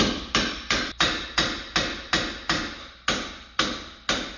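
Hand hammer striking a Subaru's rear wheel hub, metal on metal, in steady blows about three a second, each a sharp hit with a short ring. The hub and wheel bearing are seized in place, and the blows are meant to knock them loose.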